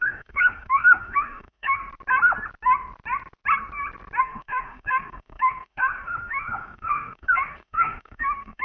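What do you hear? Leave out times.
Hunting hound baying on a hare's trail.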